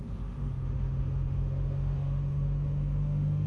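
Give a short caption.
A car's engine and road rumble, heard from inside the cabin while driving.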